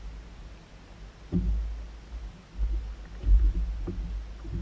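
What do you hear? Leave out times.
Low rumbling knocks and thuds on a small fishing boat's hull and deck as it drifts.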